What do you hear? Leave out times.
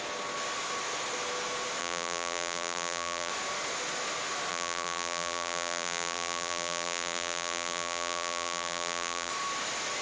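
Maize flour milling plant running: a steady, dense whoosh of blowers, air conveying and roller mills, with faint steady whining tones over it.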